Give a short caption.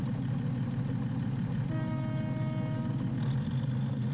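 Diesel railcar's underfloor engine running steadily, heard close up from beneath the carriage by the bogie.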